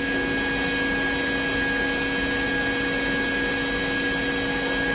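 Steady machine hum, several fixed tones over a faint hiss.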